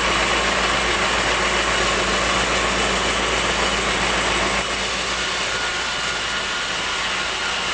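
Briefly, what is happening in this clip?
Log band sawmill running, a steady machine drone with a few fixed tones.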